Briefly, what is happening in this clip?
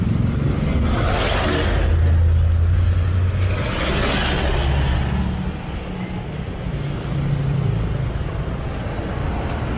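Street traffic passing close by: motorcycles and other motor vehicles going past one after another, each one swelling and fading over a steady engine and road noise.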